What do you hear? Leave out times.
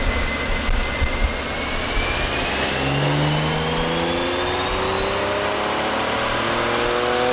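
Porsche Macan Turbo's 3.6-litre twin-turbo V6 making a full-throttle pull on a chassis dyno, revs climbing steadily with a high whine rising alongside.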